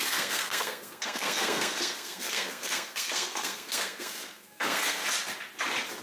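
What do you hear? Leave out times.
Empty dog food bag rustling and crinkling in repeated bursts as a puppy plays with it.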